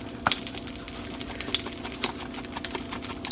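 Butter and olive oil heating in a cast-iron skillet, crackling and spitting with many light, irregular ticks, over a faint steady hum.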